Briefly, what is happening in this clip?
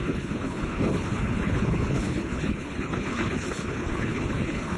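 A passenger train of stainless steel coaches running past close by, a steady heavy rumble of wheels over the rails with wind buffeting the microphone.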